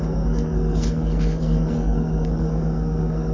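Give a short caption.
Steady low hum in a small room.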